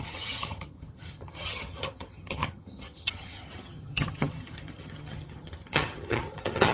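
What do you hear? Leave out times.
DeWalt 20V cordless impact driver driving screws through standing seam panel clips into the roof deck, in bursts.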